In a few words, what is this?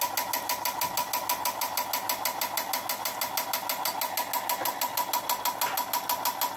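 chart recorder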